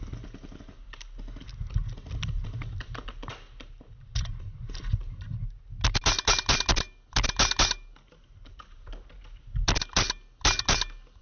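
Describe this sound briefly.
Valken M17A2 magfed paintball marker firing two quick strings of shots, about a dozen in all.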